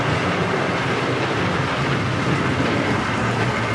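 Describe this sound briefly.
American Flyer S-gauge model train running on the layout track: a steady whir of the motor and rumble of the wheels on the rails.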